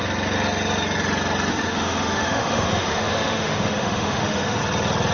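Lister Petter silent-canopy diesel generator running steadily, with an even engine beat.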